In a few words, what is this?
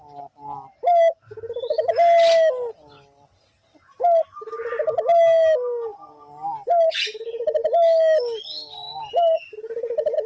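dove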